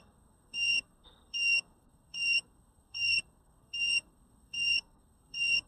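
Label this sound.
drone beeper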